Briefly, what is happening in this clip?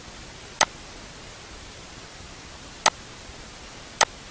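Computer mouse button clicks, eight sharp single clicks at uneven intervals against near silence.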